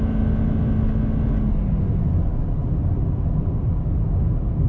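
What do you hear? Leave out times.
2019 Lexus UX 200's 2.0-litre four-cylinder petrol engine accelerating hard through its CVT, heard inside the cabin.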